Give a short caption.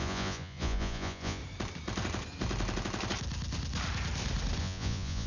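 Rapid, sustained gunfire sounds in fast bursts, like machine-gun fire, dubbed over a Nerf blaster battle.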